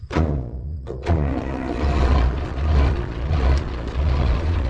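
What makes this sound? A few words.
tractor engine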